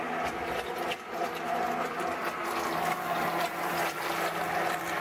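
Betty Crocker hand blender running steadily, its blade churning strawberry purée in a glass bowl as olive oil is blended in to emulsify a vinaigrette. A lower hum grows a little stronger about halfway through.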